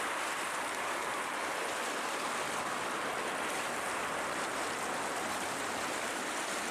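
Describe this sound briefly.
Steady rushing of the Aisne river in flood: fast, high, muddy water swirling past the quay wall.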